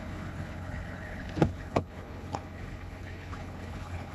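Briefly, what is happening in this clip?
2021 GMC Sierra's Duramax turbodiesel idling steadily after a remote start.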